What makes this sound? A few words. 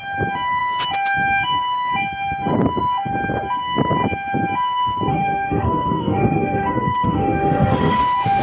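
crane alarm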